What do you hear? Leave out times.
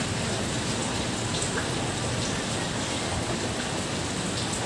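Steady rain: an even hiss with scattered faint ticks.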